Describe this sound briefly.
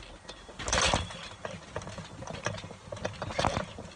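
Hands and feet landing on a trampoline mat during a front limber: light rustling and soft knocks.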